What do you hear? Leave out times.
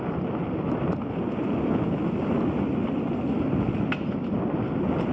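Wind rushing over a helmet-mounted camera's microphone while a hardtail mountain bike is ridden fast down a dirt singletrack, mixed with a steady rumble from the tyres and trail.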